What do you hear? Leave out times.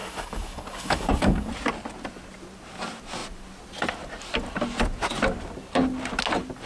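A nylon gear bag being unzipped and rummaged.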